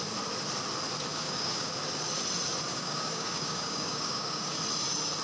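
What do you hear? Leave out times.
Paper edge protector (corner board) forming machines running: a steady mechanical hum and whine.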